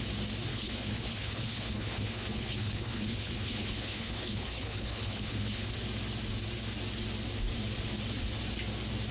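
Steady sizzling hiss from a hot grill plate of grilled beef, over a low steady hum.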